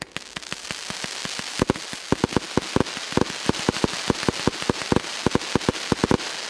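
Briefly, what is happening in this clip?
A 300-shot 1.2-inch Piroff fireworks battery firing in quick succession, each shot a sharp bang.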